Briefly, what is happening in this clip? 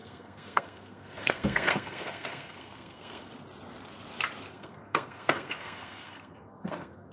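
Unboxing a baby stroller: cardboard box flaps bent and scraped open and plastic wrapping crinkling, with scattered sharp knocks and clicks as the stroller is handled.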